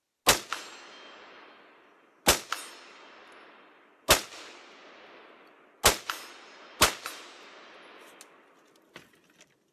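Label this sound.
gunshot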